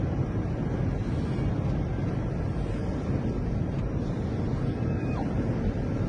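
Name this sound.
aircraft cabin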